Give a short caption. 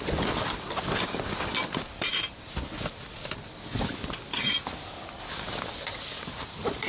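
Camping gear being handled: rustling canvas bags and a run of irregular clicks and knocks as the metal poles of a folding camp chair are fitted together. A faint steady insect trill runs underneath.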